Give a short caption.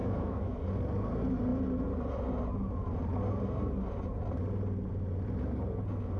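Can-Am Outlander ATV engine running steadily at low trail speed.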